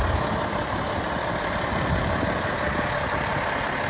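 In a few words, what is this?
diesel engine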